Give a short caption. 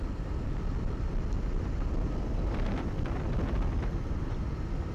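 Motorcycle running on the road, with heavy wind rush over the helmet-mounted microphone.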